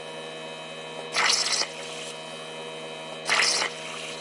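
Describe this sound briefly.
CNC plasma cutter.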